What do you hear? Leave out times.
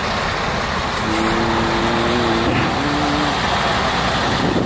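Heavy tipper dump truck's diesel engine running steadily while it manoeuvres.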